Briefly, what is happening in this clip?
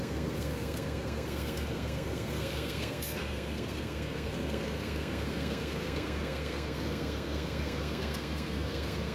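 Asphalt batching plant machinery running: a loud, steady industrial drone with a fast low throb and a steady mid-pitched hum.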